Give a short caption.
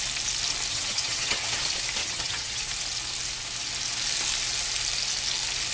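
Flour-dredged chicken wings deep-frying in hot oil in a pot, sizzling steadily.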